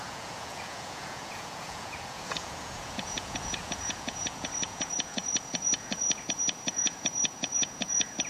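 Sonified bioelectrical signal of an octopus stinkhorn fungus (Clathrus archeri): after a steady faint hiss, a regular train of clicks, about six a second, with a thin high steady tone starts about two and a half seconds in and grows louder. The clicks trace the fungus's action potentials, a regular pulse almost like a heartbeat.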